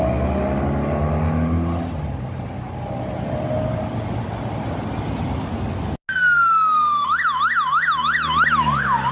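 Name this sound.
police convoy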